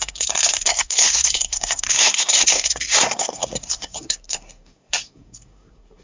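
Foil wrapper of a 2014 Elite Extra Edition baseball card pack being torn open and crinkled, a dense crackling rustle for about four seconds. A few brief rustles follow as the cards are slid out.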